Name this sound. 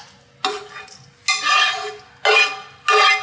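pan scraping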